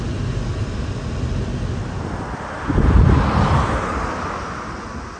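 Cabin noise of a moving shuttle bus: a steady low engine and road rumble. About halfway through comes a louder low thump, then a rushing sound that swells and fades away.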